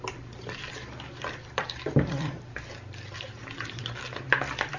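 Grated soap flakes being stirred into hydrogen peroxide in a plastic bowl with a disposable utensil: repeated wet scraping and clicking strokes against the bowl, over a steady low hum.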